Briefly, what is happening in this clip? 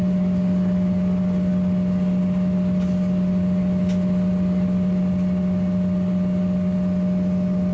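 Cabin noise inside an Embraer E170 on the ground, its General Electric CF34 turbofan engines at idle: a loud, steady drone with a strong low hum.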